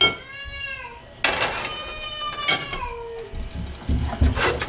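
A baby crying: two pitched wails, the first rising and falling, the second sliding down, with a clatter of dishes at the start.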